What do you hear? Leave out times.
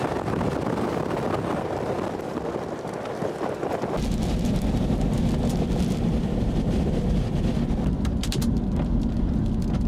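Wind and road noise in a moving vehicle.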